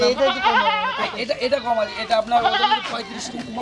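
Goats bleating in a pen, with men's voices talking over them.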